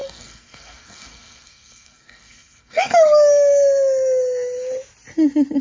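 Baby's long, high-pitched squealing coo about two and a half seconds in, lasting about two seconds, its pitch sliding slowly down.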